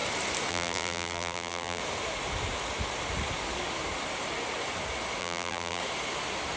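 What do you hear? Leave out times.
Steady rain falling on hard, wet surfaces: an even hiss without a break.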